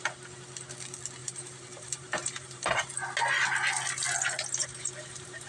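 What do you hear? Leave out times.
Metal slotted spatula clinking and scraping against a nonstick frying pan as pieces of fried fish are lifted out. There are a few separate clinks.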